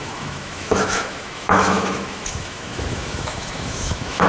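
Kitchen knife and cookware at work: three sharp knocks and clinks, the loudest about a third of the way in, with faint scraping between, as cherry tomatoes are cut on a wooden board and handled by the pan.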